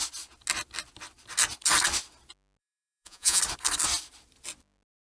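Fountain pen nib scratching across paper while a cursive signature is written: a run of short, faint scratchy strokes, with a brief pause about halfway through as the pen lifts between words.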